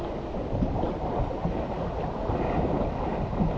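Water rushing and splashing along the hull of a Sunfish sailboat moving fast through choppy water, with wind buffeting the microphone. A louder splash comes right at the end.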